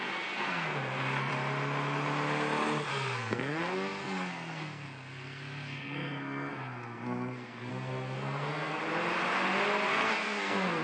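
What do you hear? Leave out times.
Hillclimb competition car engines revving hard and accelerating past, the pitch climbing and dropping again and again through gear changes.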